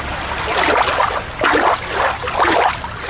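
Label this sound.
water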